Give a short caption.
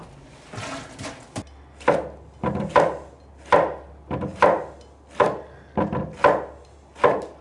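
A kitchen cleaver chopping on a thick wooden board. Scattered knocks and handling sounds come first.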